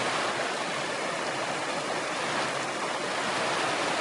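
Shallow mountain creek water rushing steadily over gravel and stones, heard close up, starting abruptly.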